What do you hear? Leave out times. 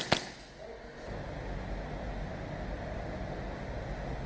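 Airsoft guns firing in close quarters: scattered sharp shots.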